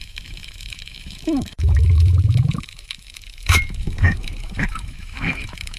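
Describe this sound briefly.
Underwater water noise heard through a camera housing: low swelling rushes and gurgles of water moving past, with a few sharp clicks or knocks along the way.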